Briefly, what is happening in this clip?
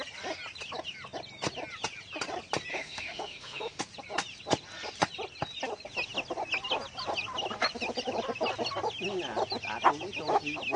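Chickens clucking and chicks peeping over repeated sharp knocks of a hatchet chopping into hard earth to break open a termite nest.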